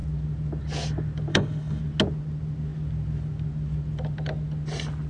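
Two sharp metallic clicks, about half a second apart, from a jumper-cable clamp being handled at a car battery terminal, with short rustles of glove and jacket, over a steady low hum.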